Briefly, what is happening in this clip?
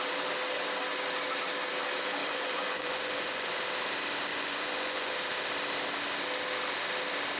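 FDM 3D printer running a print.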